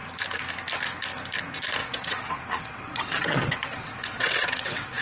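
Clear plastic wrapper of a baseball-card rack pack being cut and pulled open, crinkling in rapid, irregular crackles.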